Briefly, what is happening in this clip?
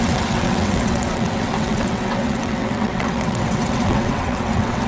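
Sapporo tram snow-sweeper (sasara broom car) running along the track with its rotating bamboo brooms flinging snow: a steady low rumble with a hiss of thrown snow.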